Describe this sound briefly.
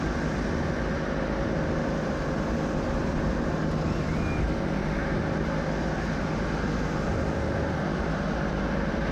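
A chainsaw revs up and down.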